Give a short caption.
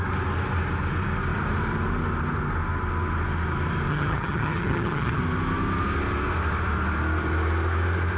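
A 602 Sportsman dirt modified's GM 602 crate V8 running, heard from inside the cockpit. The pitch rises and falls gently throughout.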